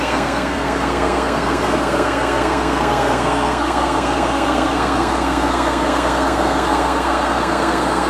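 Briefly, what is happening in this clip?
Engine of a Merlo MultiFarmer 40.9CS telehandler running steadily under load as it pulls a four-furrow plough through the soil.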